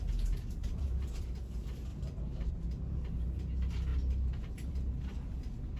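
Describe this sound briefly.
Cabin sound of a Hino RM 280 coach's rear-mounted diesel engine pulling away at low speed: a steady low rumble with road noise and occasional small rattles from the interior.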